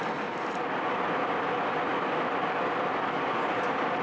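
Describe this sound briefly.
Steady cabin noise of an Airbus A320 airliner in flight.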